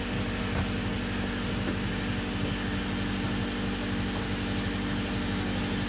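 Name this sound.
train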